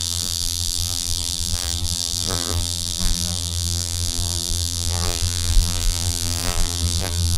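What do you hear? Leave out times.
A dense, steady, high-pitched chorus of cicadas buzzing without a break.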